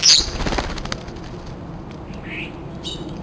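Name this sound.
starling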